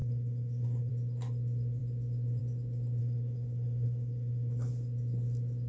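Steady low electrical hum with a faint buzz above it, and two soft clicks about one and a half and four and a half seconds in.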